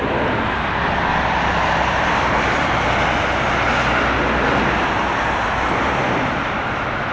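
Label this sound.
jet airliner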